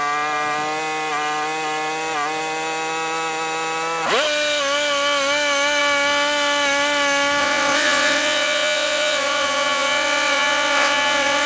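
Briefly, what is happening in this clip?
Portable sawmill's gas engine running steadily while sawing a pine log.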